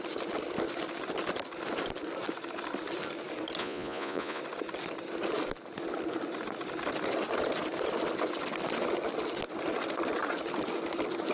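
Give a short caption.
Mountain bike tyres rolling over loose gravel and pebbles: a steady crunching hiss with scattered sharp clicks and rattles from the bike.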